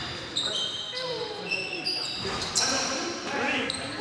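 Live basketball play in an echoing gym: sneakers squeaking in short, high squeals on the hardwood floor, with the ball bouncing and players' voices calling out.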